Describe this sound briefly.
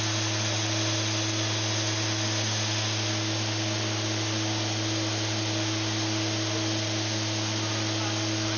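3 MW condensing steam turbine running steadily with no load on a test bed.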